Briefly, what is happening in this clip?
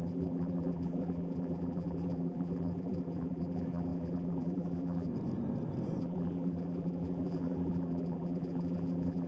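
Cabin noise inside an Airbus A320 climbing just after takeoff: the jet engines and the air rushing past make a steady, even noise with a low hum and a few faint steady tones.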